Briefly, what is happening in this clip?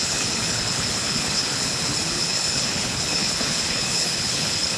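Aircraft turbine engine running steadily: a constant high whine over an even, unbroken noise.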